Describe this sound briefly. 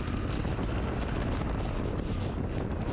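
BMW R 1200 GS boxer-twin engine running steadily as the motorcycle climbs a dirt track, a continuous drone.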